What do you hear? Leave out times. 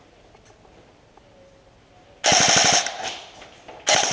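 Two bursts of rapid full-auto airsoft gunfire, a fast rattle of shots.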